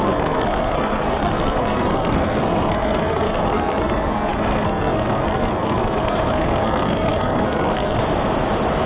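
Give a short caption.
S800 Reptile flying wing's electric pusher motor and propeller running at steady cruise throttle, heard from the plane's onboard camera: a constant whine under heavy wind rush.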